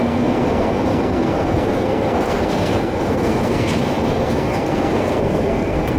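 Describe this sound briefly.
London Underground 1972 Stock tube trains on the Bakerloo line.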